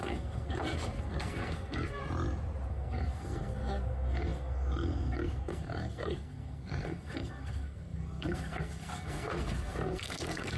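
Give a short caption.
Pigs grunting in their pen.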